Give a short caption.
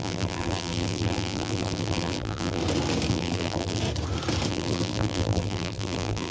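Inflated latex balloons rubbing against each other and against hands as they are pressed and flattened into a balloon clip: a continuous close rubbing with many small clicks.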